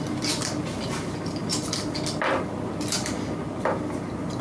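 Small steel screws clicking and clinking as they are drawn out of an all-metal leak valve body and set down on the table, a few light clicks with the sharpest about halfway through.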